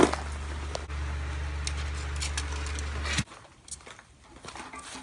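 A low, steady motor hum that cuts off suddenly about three and a half seconds in, leaving faint scattered clicks and knocks.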